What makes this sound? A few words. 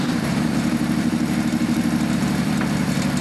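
car engine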